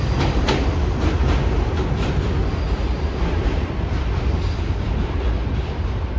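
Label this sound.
subway train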